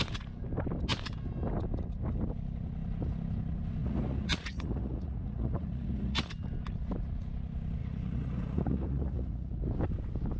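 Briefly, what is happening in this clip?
Footsteps crunching on crusted spring snow, heard as irregular sharp crunches over a steady low rumble.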